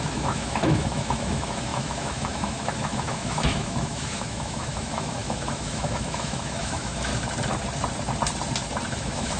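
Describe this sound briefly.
Pot of potatoes boiling on an electric stove, a steady bubbling hiss.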